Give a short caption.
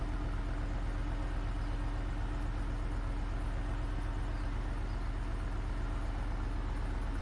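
Holden HSV V8 idling steadily, heard at its twin exhaust tips.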